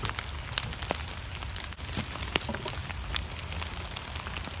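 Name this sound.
rain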